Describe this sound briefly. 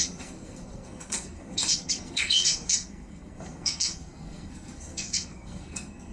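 Caged small birds chirping: Eurasian tree sparrows with a bar-winged prinia and a lovebird.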